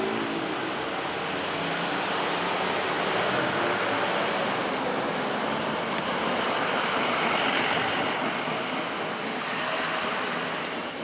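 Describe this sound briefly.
A road vehicle driving past.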